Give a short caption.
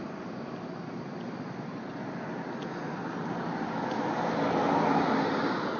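A road vehicle passing by.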